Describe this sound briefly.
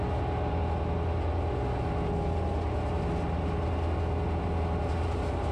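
Tractor diesel engine running steadily under load, driving a tractor-mounted flail hedge trimmer as it cuts, heard from inside the cab. There is a steady whine over the engine note and a few light clicks.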